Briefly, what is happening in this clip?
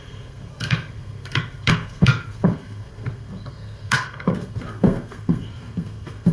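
Screwdriver clicking and knocking against a chainsaw's plastic housing as the screws behind the anti-vibration spring mounts are worked, a scatter of sharp clicks over a steady low hum.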